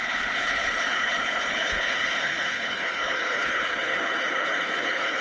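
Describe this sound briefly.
A steady machine drone with a high whine.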